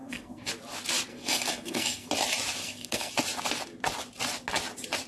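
A utensil stirring and scraping cookie crumbs mixed with jello powder and cream in a bowl, a quick irregular run of short gritty scrapes.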